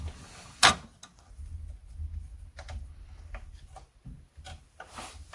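Wires being worked into the terminals of a consumer unit: small plastic clicks and knocks with handling rustle, and one sharp click about a second in.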